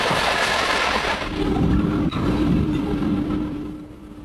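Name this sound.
sizzling food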